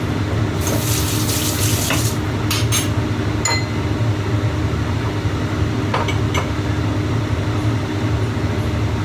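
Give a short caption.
A lidded wok steaming fish on a gas burner: a steady low rush and hum.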